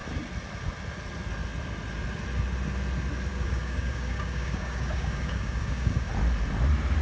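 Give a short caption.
Off-road 4x4 engines running as the vehicles crawl through mud.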